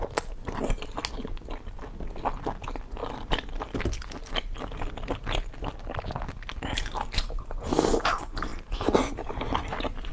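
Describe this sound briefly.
Close-miked eating of pan-fried dumplings: biting and chewing through their crisp browned skins, a dense, steady stream of small crunches and crackles.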